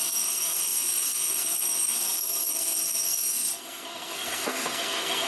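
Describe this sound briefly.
Old belt-driven table saw running.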